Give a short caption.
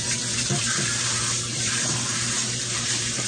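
Kitchen work at a sink.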